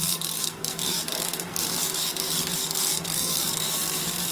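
Large conventional fishing reel cranked steadily, its gears clicking rapidly while a hooked fish is reeled in. A steady low hum from the boat's engine runs underneath.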